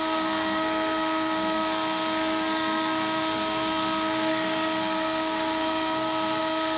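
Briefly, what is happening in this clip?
Steady electrical hum with a clear pitched tone and overtones, shifting slightly in pitch a few times.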